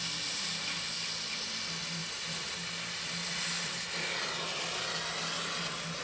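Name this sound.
cutting torch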